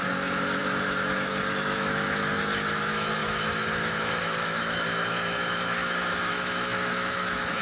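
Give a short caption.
Lambretta SX 200 scooter's two-stroke single-cylinder engine running steadily while riding, its pitch drifting gently up and down with the throttle, over a steady rushing hiss.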